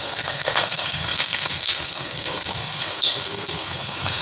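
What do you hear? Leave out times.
Fish kola balls deep-frying in hot oil in a metal kadai.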